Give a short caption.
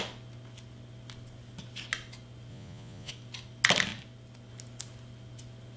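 Scattered light clicks and taps from hands handling double-sided tape and cardstock on a cutting mat.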